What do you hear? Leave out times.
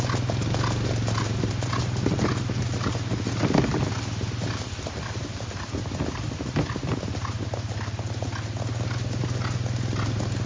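Hooves of three horses cantering on a gravel road: a quick, continuous run of hoof beats, with a steady low hum underneath.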